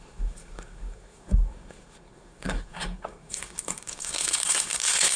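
A few soft thumps, then a foil trading-card booster pack wrapper crinkling and tearing as it is opened by hand, the crinkling loudest in the second half.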